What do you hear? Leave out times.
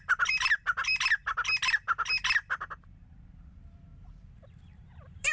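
Grey francolins calling.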